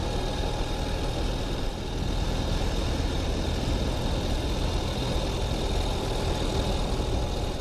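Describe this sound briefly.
The air-cooled boxer twin of a 2021 Ural Gear Up sidecar motorcycle running steadily while riding along a road, with an even rush of road and wind noise over the low engine rumble.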